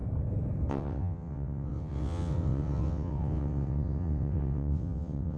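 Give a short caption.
Steady low rumble of a vehicle moving along a street, broken by several sharp firecracker bangs.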